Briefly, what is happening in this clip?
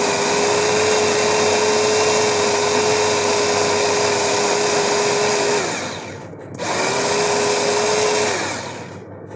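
Mini USB rechargeable electric chopper with a three-blade stainless steel blade chopping tomatoes into pulp.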